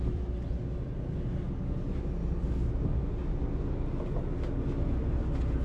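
Boat engines running with a steady low rumble, with a few faint clicks.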